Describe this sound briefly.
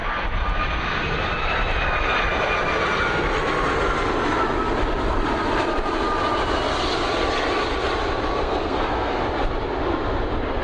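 Boeing 757 freighter's jet engines on landing: a loud whine that glides downward in pitch as it passes on approach.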